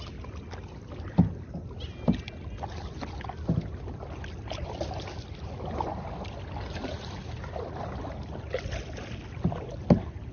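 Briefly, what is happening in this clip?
Kayak being paddled through calm water: paddle strokes splashing and dripping, with a few sharp knocks scattered through.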